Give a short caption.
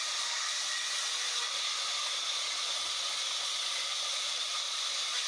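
Sawmill band saw ripping a wooden log slab lengthwise: a loud, steady hiss of the blade cutting through the wood.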